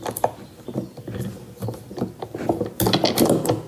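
Small steel saw chain of a 6-inch mini electric chainsaw clinking and rattling in the hands as its links are fed into the groove of the guide bar: a run of light, irregular metal clicks, thickest about three seconds in.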